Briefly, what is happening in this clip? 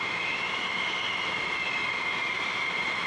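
Jet engines of parked F-16 Fighting Falcons running at ground idle: a steady loud whine with two high tones over a rushing noise.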